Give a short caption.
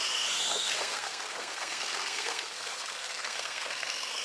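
Jeep Wrangler Rubicon working through an off-road rut.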